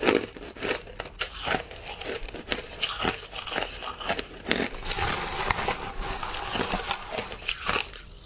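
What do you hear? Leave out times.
Crushed ice crunching and crackling as it is chewed, close up.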